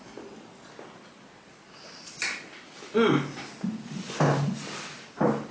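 A man eating a breaded chicken bite: faint chewing and mouth clicks, then a lip smack and three short muffled voice sounds in the second half, made with his mouth full.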